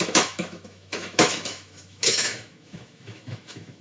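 A metal pry bar scraping and clanking against the floor as old flooring is pried up. There are three loud clattering bursts in the first two and a half seconds, then lighter clicks and scrapes.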